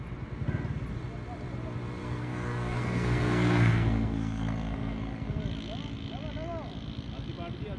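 A motor vehicle passing by, its engine noise swelling to a peak about halfway through and then fading away.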